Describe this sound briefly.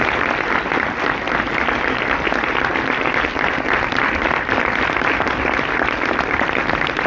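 A cinema audience applauding steadily, a dense sustained clapping from many hands, welcoming guests onto the stage.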